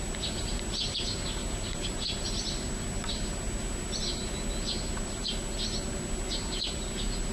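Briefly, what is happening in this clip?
Eurasian tree sparrows chirping.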